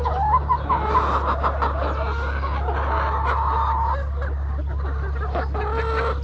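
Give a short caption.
A large flock of white Lohmann Sandy laying hens clucking and calling over one another continuously, over a steady low hum.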